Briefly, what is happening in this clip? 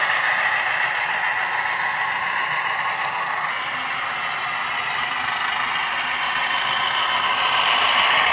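Soundtraxx Econami sound decoder playing a Class 20 diesel's English Electric 8SVT engine through a model locomotive's small speaker: a steady running engine sound, thin, with little bass.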